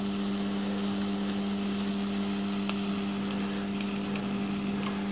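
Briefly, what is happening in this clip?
Proxxon Thermocut hot-wire cutter slicing through a Styrodur foam block: a faint sizzle of the hot wire melting the foam, with a few small ticks, over a steady low hum.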